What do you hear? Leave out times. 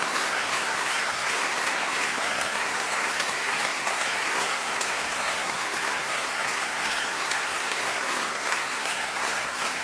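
Audience applauding.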